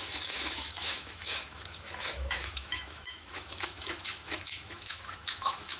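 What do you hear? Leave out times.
Close-up eating: chewing, sucking food in and lip smacks, with wooden chopsticks clicking against a ceramic plate in many short, sharp sounds.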